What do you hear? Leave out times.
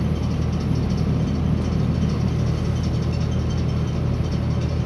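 Steady running noise inside a Northern Ireland Railways CAF Class 3000 diesel multiple unit at speed: a low, even drone with rail noise over it, unchanging throughout.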